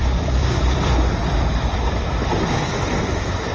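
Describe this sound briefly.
Bow wave rushing and spraying along a moving boat's hull, with heavy wind buffeting the microphone and a steady low rumble underneath.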